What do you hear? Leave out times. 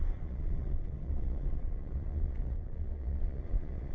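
Car driving on the road, heard from inside the cabin: a steady low rumble of engine and tyre noise.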